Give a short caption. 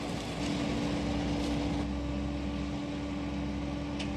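Claas Jaguar 980 forage harvester chopping corn for silage, with a Fendt 820 Vario tractor and dumper trailer running alongside: a steady machine drone with a constant hum. The sound shifts abruptly a couple of times.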